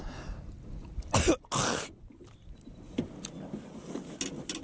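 A man coughs twice, about one and a half seconds in, followed by a few light knocks and clicks.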